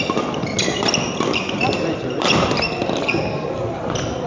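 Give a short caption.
Badminton rally on a gym court: sharp racket hits on the shuttlecock and footfalls, with many short high squeaks from shoes on the court floor.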